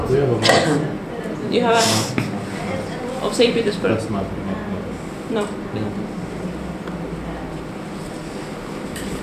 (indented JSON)
{
  "title": "Tourism info, Tallinn",
  "date": "2011-04-21 15:39:00",
  "description": "tourist info, how to go to St.Petersburg from Tallinn",
  "latitude": "59.44",
  "longitude": "24.74",
  "altitude": "31",
  "timezone": "Europe/Tallinn"
}